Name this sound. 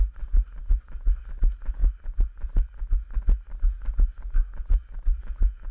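footsteps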